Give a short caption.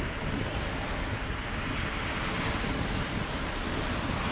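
Wind rushing over the microphone of an action camera carried along on a bicycle, a steady low rumble mixed with tyre noise on the paved trail, swelling a few times.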